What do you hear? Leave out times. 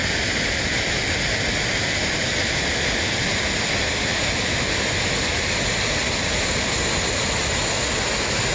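Koštelski buk waterfall on the Una river, water pouring over a wide cascade of rock steps into the pool below: a loud, steady rush of falling water.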